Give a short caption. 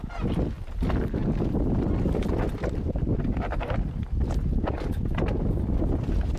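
Mountain bike riding over a rocky trail: tyres and frame clattering over rock, with a dense rumble and many sharp knocks from the bike and the ground.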